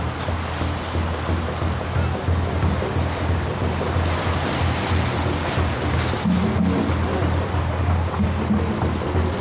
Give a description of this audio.
A drum concert going on near the shore of Enoshima island